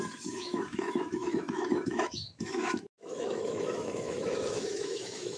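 A spoon stirring and scraping curry in an aluminium pot, in quick irregular strokes. After a brief break about three seconds in, a steady rushing noise takes over.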